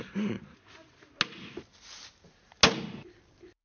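Two sharp strikes of a small metal hammer on a tempered glass panel, about a second and a half apart, the second louder with a brief ringing tail; the glass does not break.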